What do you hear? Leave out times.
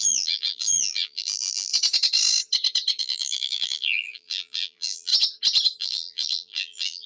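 Sedge warbler singing: a long, fast, nearly unbroken stream of varied chattering, trilled and whistled notes.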